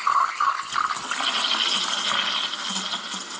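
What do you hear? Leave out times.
A few light clinks and knocks.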